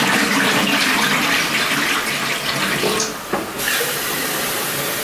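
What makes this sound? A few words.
pouring water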